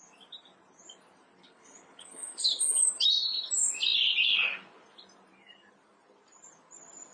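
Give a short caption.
European robin singing: two bursts of high, thin warbling phrases.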